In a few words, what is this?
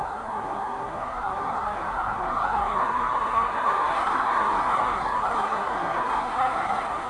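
road noise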